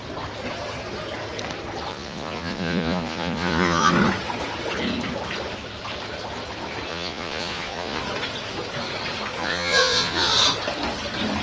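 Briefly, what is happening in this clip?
Pigs grunting now and then.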